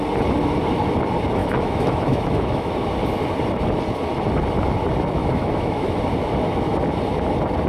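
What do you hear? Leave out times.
Passenger train coach running along the track, heard from its open doorway: a steady rumble of wheels on rails with clickety-clack over the rail joints.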